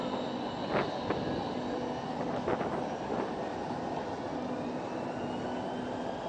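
Electric tram running on street track: a steady rumble with a motor whine rising in pitch as it picks up speed. A few sharp knocks sound about a half and two and a half seconds in.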